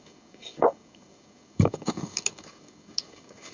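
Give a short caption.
Sporadic small clicks and taps.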